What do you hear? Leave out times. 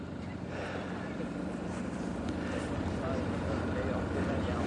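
A steady low motor hum, growing louder, with indistinct voices of people nearby.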